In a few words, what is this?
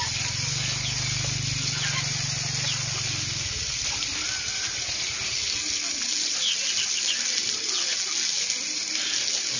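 tap water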